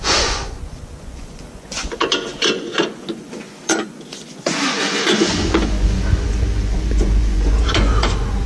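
A few clicks and knocks, then the Kubota B2601's three-cylinder diesel engine cranks and starts about four and a half seconds in, settling into a steady idle.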